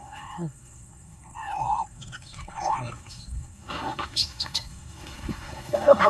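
Rhesus macaques calling: several short pitched squeals that rise and fall in the first three seconds, then harsher, noisier calls from about four seconds in, the loudest burst near the end.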